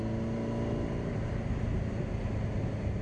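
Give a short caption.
Sport bike engine running at highway speed under a steady rush of wind and road noise.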